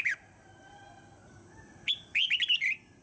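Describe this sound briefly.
Red-whiskered bulbul singing.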